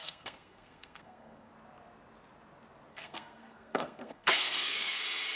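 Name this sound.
hole saw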